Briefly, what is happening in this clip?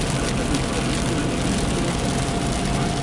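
Inside a Fiat Panda 900ie driving in heavy rain: steady rain noise on the roof and windscreen and tyre hiss on the wet road over a low engine rumble, with a faint steady whine.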